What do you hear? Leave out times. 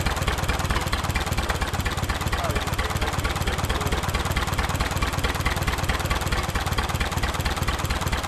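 1942 Silver King Model 41 tractor engine running steadily at idle, newly revived after decades, its stuck valves freed.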